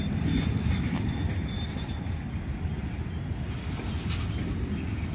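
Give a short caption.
Freight train cars, a tank car and covered hoppers, rolling past: a steady low rumble of steel wheels on rail.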